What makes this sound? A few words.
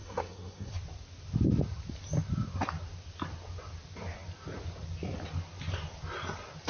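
footsteps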